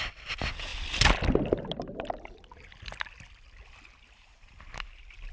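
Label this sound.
water splash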